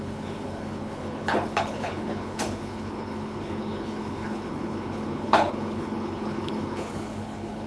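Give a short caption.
Oxygen concentrator running with a steady machine hum.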